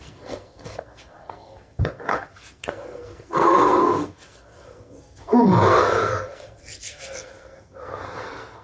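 A man's loud, heavy breaths close to the microphone: two big exhales about three and a half and five and a half seconds in, the second dropping in pitch into a voiced sigh, and a softer breath near the end. There is a short knock a little after one and a half seconds in.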